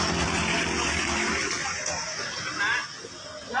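Road traffic: the rush of tyres and engine from a vehicle passing on the road, fading away over about three seconds.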